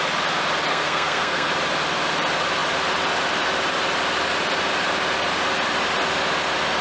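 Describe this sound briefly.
Light aircraft's piston engine and propeller running steadily, heard from inside the cabin as a constant drone with a rushing wind hiss over it.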